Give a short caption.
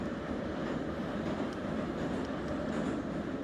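Moscow Metro train running through a tunnel, heard from inside the carriage: steady wheel and rolling noise with a motor whine.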